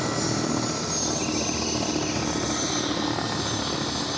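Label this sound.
helicopter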